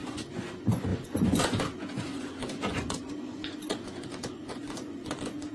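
Scattered light taps and clicks of a dog moving about a room, over a faint steady low tone.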